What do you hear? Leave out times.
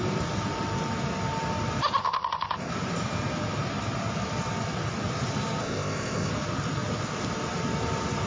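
Steady noise of a tabletop Korean BBQ grill with meat cooking and its overhead exhaust hood running.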